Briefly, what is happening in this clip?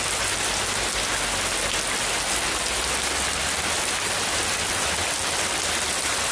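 Steady, even hiss with a faint low hum underneath and a few tiny scattered ticks; no speech.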